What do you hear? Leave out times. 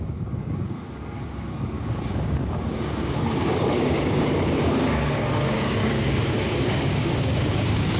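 Diesel freight train passing close by, led by KiwiRail DL-class diesel-electric locomotives.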